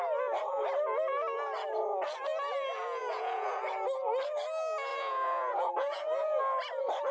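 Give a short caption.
A pack of huskies howling together: many long, overlapping howls rising and falling in pitch.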